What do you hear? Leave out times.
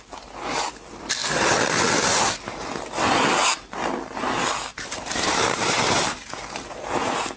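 Close-up crunching of a person biting off and chewing chunks of freezer frost.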